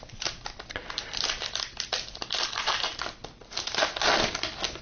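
Foil wrapper of a Donruss Elite trading-card pack crinkling as it is handled and torn open, with irregular crackles and the loudest rip a little over four seconds in.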